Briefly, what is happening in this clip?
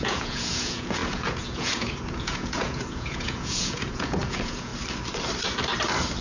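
Cardboard packaging being handled: a white paper outer sleeve sliding off a drone box, with soft scraping rustles and scattered light taps and knocks.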